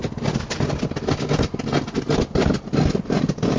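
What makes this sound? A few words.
utility knife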